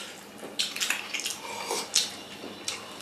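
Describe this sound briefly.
Close-up eating sounds.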